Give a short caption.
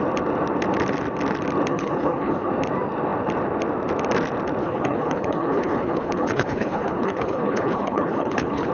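Road bicycle rolling at about 20 mph on asphalt: steady tyre and wind noise, with frequent small clicks and rattles.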